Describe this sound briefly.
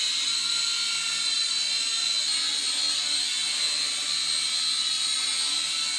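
Small toy quadcopter drone's electric motors and propellers whining steadily in flight.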